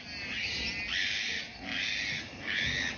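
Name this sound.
piglet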